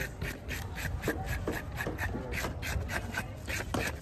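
Homemade bottle-cap fish scaler, a wooden paddle with bottle caps nailed to it, scraped rapidly along a grouper's side to rasp off the scales, in quick even strokes about four or five a second.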